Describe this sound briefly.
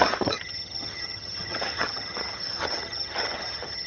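A steady chorus of night insects, with one high, evenly pulsing trill, over intermittent rustling and crinkling as a sheet is spread out beside a tent and feet move through leaf litter.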